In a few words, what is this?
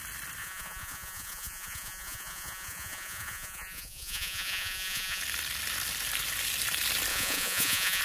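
hiss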